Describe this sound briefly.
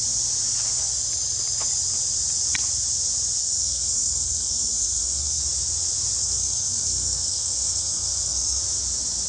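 Loud, steady, high-pitched buzz of a daytime insect chorus, most likely cicadas, running without a break. A few faint ticks sound over it.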